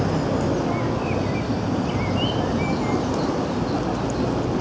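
Outdoor background noise, a steady rumble, with a few faint bird chirps between about one and a half and three seconds in.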